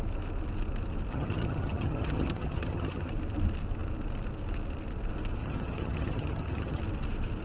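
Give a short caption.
Steady road and tyre noise of a car driving on a wet highway, heard from inside the cabin, with rain spattering on the windshield.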